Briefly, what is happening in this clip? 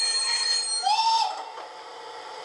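Sound module of a gauge 1 BR 91 steam locomotive model.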